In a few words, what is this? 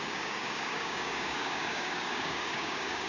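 dam overflow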